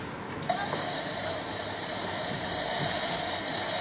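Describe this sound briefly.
A steady hiss, like rushing water or spray, from the soundtrack of a video played over loudspeakers.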